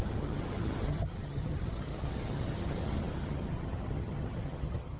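Steady rushing water of Upper Mesa Falls, a large waterfall on the Henrys Fork. A little over a second in, the high hiss drops off abruptly and stays duller.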